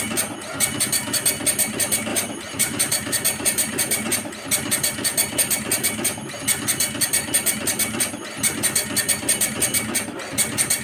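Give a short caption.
Olivetti PR2 Plus passbook printer's 24-pin dot-matrix print head printing back and forth in rapid rhythmic passes.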